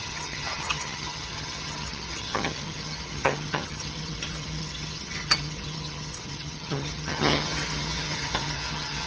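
Ginger-garlic paste sizzling steadily as it fries in hot oil in an aluminium pressure cooker. A metal spoon scrapes and stirs it, with a few sharp clinks in the middle of the stretch.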